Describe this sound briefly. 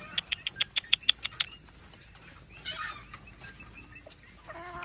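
Chickens clucking.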